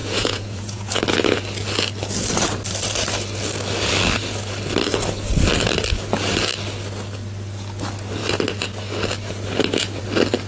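Crumbly frozen ice chunks being bitten and chewed close up: dry crunching at an uneven pace.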